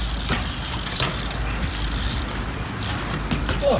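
BMX bike tyres rolling on a concrete skatepark bowl, a faint low steady rumble with a couple of light clicks.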